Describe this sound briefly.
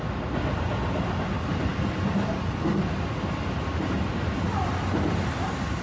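Tobu 9050 series electric train heard from inside its unmotored control trailer car while running: a steady rumble of wheels on rails.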